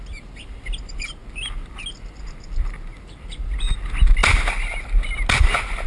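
Small birds calling in thin, short chirps, then two sharp bangs about a second apart near the end, much louder than the birds.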